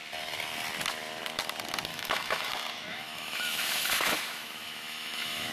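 Wood cracking and splintering: a handful of sharp snaps over about two seconds, then a louder rush of noise about three and a half seconds in.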